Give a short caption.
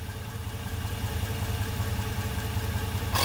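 Portable 12-volt tire inflator.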